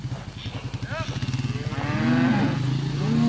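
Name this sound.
cattle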